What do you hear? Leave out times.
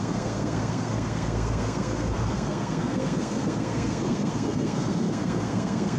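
Steady drone of a sailing boat's engine under way, with wind noise on the microphone and water rushing along the hull.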